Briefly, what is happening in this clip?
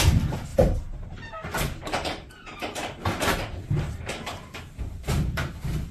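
Irregular light knocks, clicks and rustling from handling a black plastic seed-starting tray and seeds on a wooden table as seeds are pressed into the soil-filled cells.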